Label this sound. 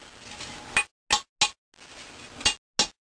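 screwdriver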